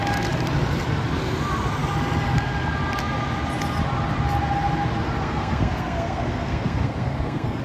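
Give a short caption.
Steady road traffic noise: cars driving along a multi-lane road below, a continuous rumble of engines and tyres.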